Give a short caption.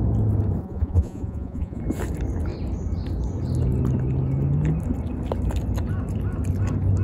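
Cats chewing wet cat food and crunching dry kibble from a glass bowl, with many small clicks of eating. Birds chirp in the background and a low steady hum runs underneath.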